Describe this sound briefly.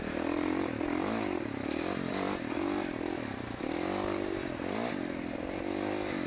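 2021 Gas Gas MC450F's 450 cc four-stroke single-cylinder engine, heard from the rider's seat, revving up and falling back again and again as the bike is ridden along a sandy trail, with brief drops off the throttle.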